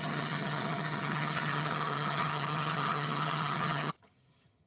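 Cuisinart food processor motor running steadily while it purées chickpeas into hummus. It stops abruptly about three and a half seconds in.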